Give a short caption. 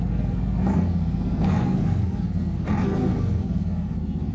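A 2018 Harley-Davidson Freewheeler's Milwaukee-Eight V-twin runs through 4-inch DNA slip-on megaphone mufflers with a deep sound; the stock catalytic converters are still in place. It idles steadily.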